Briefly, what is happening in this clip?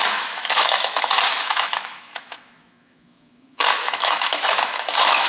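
Small metal carburetor parts clinking and rattling against each other and a metal parts box as a hand sifts through them: quick runs of clinks.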